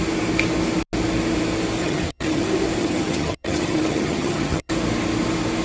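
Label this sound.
room noise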